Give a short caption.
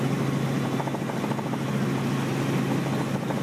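Robinson R44 Raven II helicopter in flight, heard from inside the cabin: a loud, steady drone of engine and rotors with a strong low hum.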